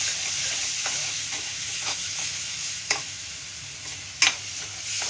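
Onion-tomato masala sizzling as it fries dry in a metal kadhai over a gas flame, with a spatula stirring and scraping it. The spatula knocks against the pan every second or so, and the sharpest knock comes nearly four and a half seconds in.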